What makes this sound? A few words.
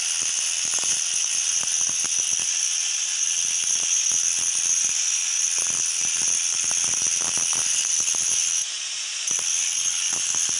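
angle grinder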